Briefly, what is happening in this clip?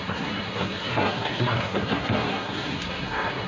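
Busy fish-stall ambience while a stingray is being filleted: a steady bed of background noise and chatter, with scattered knocks and clatters.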